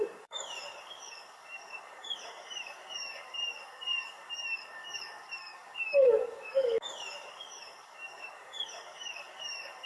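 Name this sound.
dog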